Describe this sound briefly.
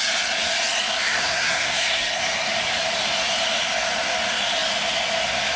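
Steam escaping from standing LNER steam locomotives, the A4 No. 60007 Sir Nigel Gresley beside the A1 No. 60163 Tornado.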